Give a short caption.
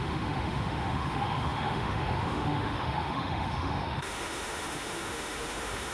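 Road traffic on a waterlogged street.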